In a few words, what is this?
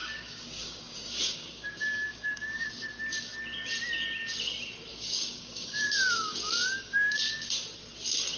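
whistling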